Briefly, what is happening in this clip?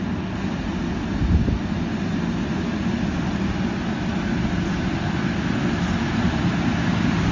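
Endeavour diesel railcar set pulling out and passing close by.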